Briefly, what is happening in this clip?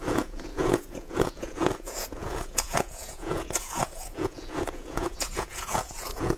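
Teeth biting into and chewing a chunk of crushed ice: a fast, irregular run of crisp crunches.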